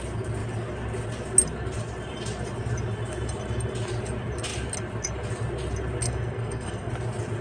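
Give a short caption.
Knitting needles clicking and tapping against each other as stitches are worked, a scatter of small sharp ticks at an uneven pace.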